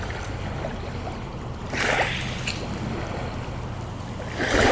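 Small lake waves lapping at the shore right at the water's edge, washing in twice: softly about one and a half seconds in and louder near the end.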